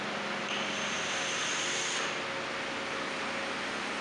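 A vape mod being drawn on: a faint steady hiss of air pulled through the atomiser, with a thin high whistle from under a second in until about two seconds in.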